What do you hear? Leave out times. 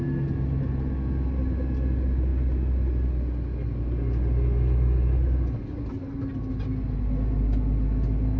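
New Holland T7050 tractor's six-cylinder diesel engine heard from inside the cab as a steady low drone while the tractor drives across a stubble field.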